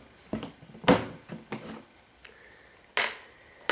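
Handling noise as a blister-packed toy car is picked up: a series of short knocks and rustles, about seven in four seconds, the loudest about a second in.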